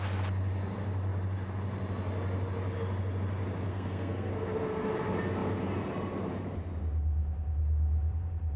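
Diesel freight locomotives running hard, a steady low engine drone with track noise over it. About seven seconds in a deeper, louder locomotive drone takes over.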